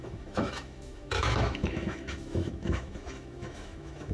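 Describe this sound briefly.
Hands pressing and patting floured sourdough dough flat on a wooden worktop: a few soft dabs and rubs at irregular intervals.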